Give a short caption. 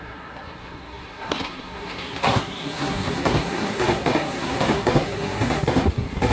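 Meitetsu μSKY electric train running past a station platform.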